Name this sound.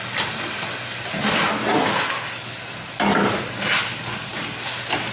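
stir-frying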